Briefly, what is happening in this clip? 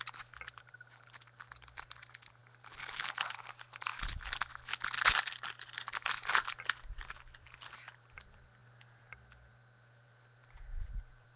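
Foil wrapper of a trading-card pack being torn open and crinkled.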